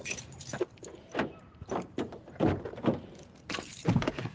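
Car keys jangling and a string of clicks and rustles as a car door is opened and someone climbs into the driver's seat, with a sharp click about two and a half seconds in and a louder patch of handling noise near the end.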